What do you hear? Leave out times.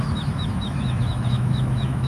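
Ducklings peeping.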